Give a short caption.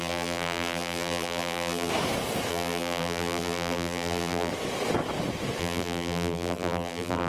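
An InterCity 225 express, a Class 91 electric locomotive with Mark 4 coaches, approaching and passing at speed. A rising rumble with a whine that dips slightly in pitch gives way to fast, dense wheel clatter as the coaches go by.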